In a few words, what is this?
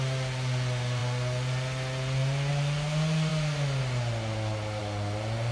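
chainsaw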